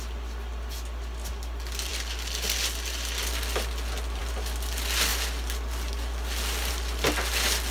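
Clear plastic bag crinkling and rustling as it is pulled off a model jet's fuselage. It gets louder about one and a half seconds in, with a few sharper crackles, over a steady low hum.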